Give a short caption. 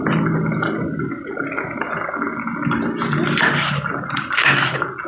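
Kitchen knife slicing green chillies on a wooden chopping board.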